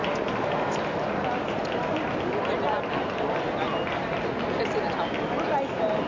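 Steady babble of many indistinct voices talking at once in a large, echoing hall.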